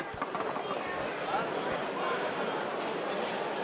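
Indistinct voices of people talking, with a few short low thuds in the first two seconds.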